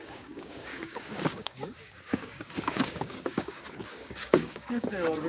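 Indistinct voices of several people talking at some distance, with scattered small knocks and rustles. A nearer voice starts speaking near the end.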